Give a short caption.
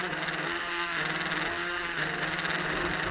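RC powerboat's motor running at speed, picked up close by a camera riding on the hull.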